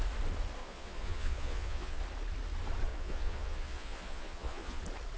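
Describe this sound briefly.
Wind buffeting the microphone: a gusty low rumble over a steady hiss.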